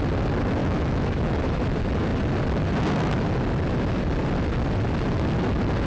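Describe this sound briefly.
Motorcycle riding at road speed: heavy wind buffeting the camera's microphone, with the bike's engine running steadily under it.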